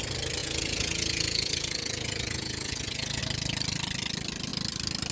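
Boat engine running steadily with a low, throbbing rumble, over an even hiss.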